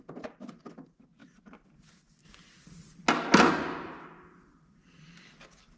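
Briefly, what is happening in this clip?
Scattered small clicks, taps and knocks of hand tools and parts being handled while a MIG welder's front control panel is taken apart.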